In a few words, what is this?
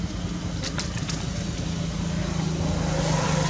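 engine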